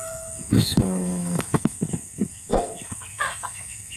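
Chickens calling: a long held call ends in the first moment, then short clucks follow, mixed with a few sharp clicks.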